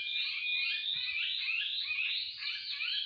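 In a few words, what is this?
bird calls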